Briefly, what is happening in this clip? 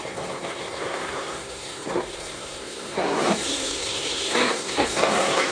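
Water hissing from a garden hose spray nozzle and spattering onto the plastic skin of an inflatable kayak, getting louder and softer as the jet is moved over the hull.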